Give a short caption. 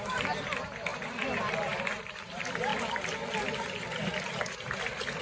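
Outdoor crowd of spectators talking, with many scattered small clicks and taps running through the murmur.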